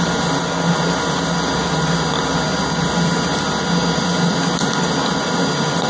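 Steady low electrical hum, with three faint clicks about a second or two apart, the last the sharpest, as buttons on the camera's remote control are pressed to step through its settings.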